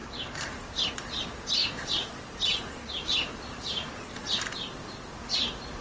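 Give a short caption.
Small birds chirping.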